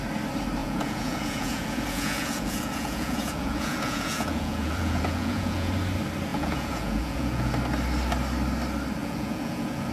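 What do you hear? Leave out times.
Vacuum cleaner running steadily while its nozzle cleans out an empty plastic car air-filter housing, with scattered clicks and knocks against the plastic.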